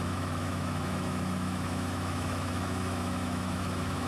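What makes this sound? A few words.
crane engine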